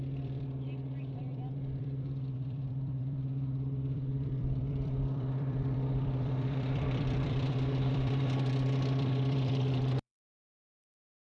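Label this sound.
armored vehicle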